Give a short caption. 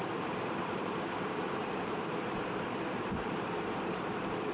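Steady mechanical hum and hiss with a few faint steady tones, unchanging throughout.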